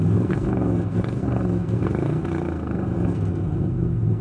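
1972 Dodge D100's 318 V8 exhaust through glasspack mufflers, revved a few times while the truck stands still, the pitch rising and falling with each blip, then settling to a steady run near the end.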